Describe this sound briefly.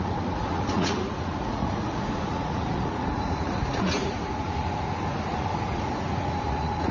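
Candy bar forming and cutting line running with a steady mechanical hum and whine.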